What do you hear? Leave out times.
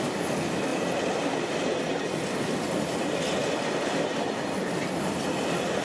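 Freight train of empty stake flat wagons rolling past: a steady, continuous rumble of wagon wheels on the rails, with a faint high-pitched wheel squeal.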